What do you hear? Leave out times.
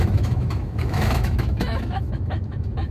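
Volkswagen Amarok driven hard on a dirt track, heard from inside the cab: steady engine and road rumble, with scattered knocks from the rough surface.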